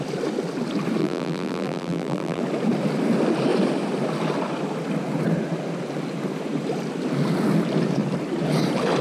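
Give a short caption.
Small sea waves lapping and washing against shoreline rocks, with some wind on the microphone.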